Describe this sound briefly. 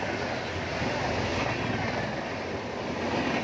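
Indian Railways express train's passenger coaches passing close by at speed: a loud, steady running noise of wheels on the rails.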